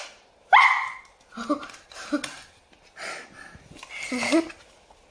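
A girl's short, loud startled squeal with a rising pitch about half a second in, followed by breathy giggles and short voice sounds.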